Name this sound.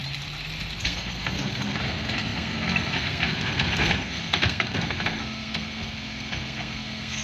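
garbage truck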